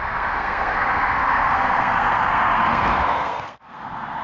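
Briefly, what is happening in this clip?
A short burst of airband radio chatter.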